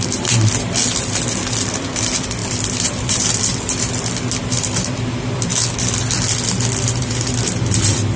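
Handling noise from a cordless phone handset and its battery pack: plastic wrapping crinkling, with light clicks and rattles of plastic parts, one sharper click about half a second in. A faint steady low hum runs underneath.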